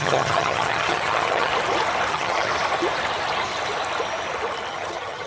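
Water trickling and gurgling, with many small plinks, fading out gradually; the last note of an acoustic guitar dies away in the first moment.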